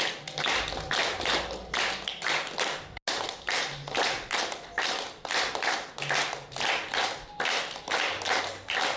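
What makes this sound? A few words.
hand clapping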